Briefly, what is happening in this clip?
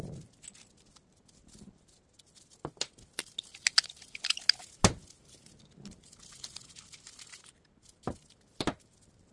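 Metal parts of an inert mortar fuze and fin assembly being handled and worked with pliers: scattered clicks, taps and knocks.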